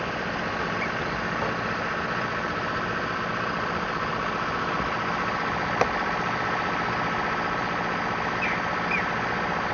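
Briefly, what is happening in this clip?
Steady outdoor background hum and hiss, with a few sharp clicks.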